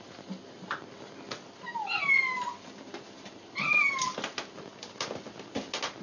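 A kitten meowing twice, two short calls that each fall in pitch, about two and four seconds in. Light taps and knocks sound around the calls.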